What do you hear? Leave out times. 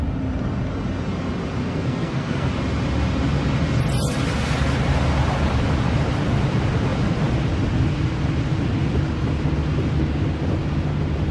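Dark ambient intro track of a metal EP: a loud, steady low drone and rumble with sustained held tones.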